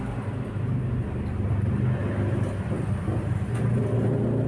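Motor vehicle engine running steadily with street traffic noise, growing louder near the end. A light clink of a spoon or fork on a plate comes about three and a half seconds in.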